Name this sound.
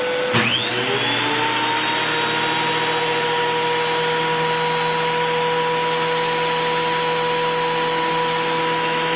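thickness planer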